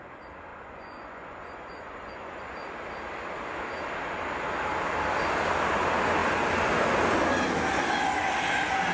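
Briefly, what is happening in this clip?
Stadler KISS double-deck electric multiple unit (DB IC2 InterCity) approaching and passing at speed.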